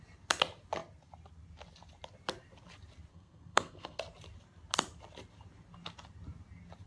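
Small plastic tub of scented modelling dough being opened by hand: irregular sharp plastic clicks and crinkles as the lid is worked off, loudest about half a second in, about three and a half seconds in and about four and a half seconds in.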